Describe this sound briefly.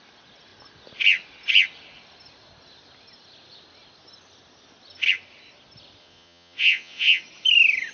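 Chalk-browed mockingbird (sabiá-do-campo) singing.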